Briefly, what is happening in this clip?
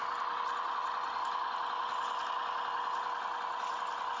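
Radio-controlled scale model Peterbilt logging truck running, a steady truck-like drone with a constant hum underneath and faint scattered clicks.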